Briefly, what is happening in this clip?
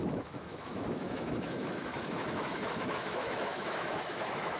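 Three-cylinder rebuilt Bulleid West Country class Pacific steam locomotive 34027 Taw Valley working a train: its exhaust comes in surges as it approaches.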